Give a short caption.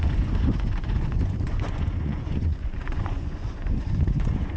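Wind buffeting an action camera's microphone as a Commensal V3 downhill mountain bike rides fast down a dirt trail, a heavy steady rumble mixed with the tyres on loose dirt. A few sharp clicks and rattles from the bike come through.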